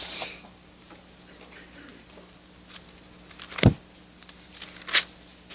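Bible pages rustling as they are turned at a pulpit, in short bursts, with one sharp knock on the pulpit about four seconds in, the loudest sound.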